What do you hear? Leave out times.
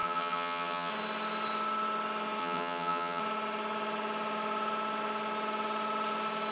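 A Hi-TECH 350B CNC turning center machining SM45C carbon steel.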